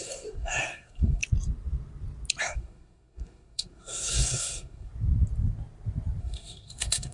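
A man blows out hard through pursed lips twice, hissing at the chili heat, then bites into a piece of unripe green mango dipped in salt and chili and chews it with crisp crunches.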